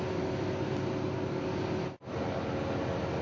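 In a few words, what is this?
ambulance engine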